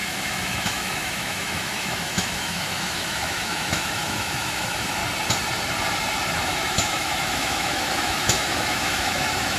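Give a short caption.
Steam locomotive 7820 Dinmore Manor, a GWR Manor-class 4-6-0, passes with its train of coaches: a steady rumble that builds as it nears and passes.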